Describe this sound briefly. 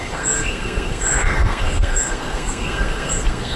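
Riverside outdoor ambience: birds calling faintly.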